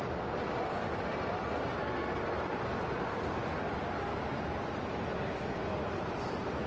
Wien Westbahnhof, Europaplatz, Wien, Österreich - Westbahnhof
waiting for the train